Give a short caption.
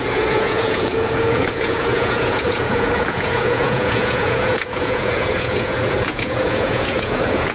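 Electric tramcar on a 2 ft 9 in narrow-gauge line running along the track, its motor whine rising slowly and steadily in pitch as it gathers speed. Over a steady rolling rumble come scattered clicks and knocks from the wheels on the rails.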